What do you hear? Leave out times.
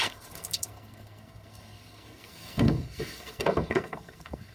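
Deck hatch lids and their pull-ring latches on a Crevalle 26 Bay boat being opened and dropped shut: a series of sharp, separate thunks, about six in all.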